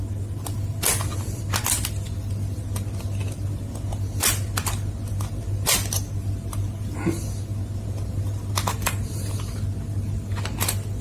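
Spring-loaded automatic center punch snapping as it is pushed against the metal E27 screw base of an LED bulb, dimpling the base to lock it onto the bulb housing. There are several sharp snaps a few seconds apart, the loudest about a second in and around four and a half and six seconds.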